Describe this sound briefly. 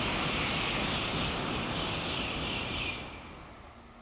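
Shinkansen bullet train passing through a station at high speed without stopping.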